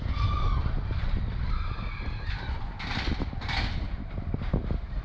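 Matterhorn Bobsleds roller coaster car running fast along its steel track, a steady low rumble with rattling knocks. A few high squeals come in the first half, and two short hissing bursts come about two and a half and three and a half seconds in.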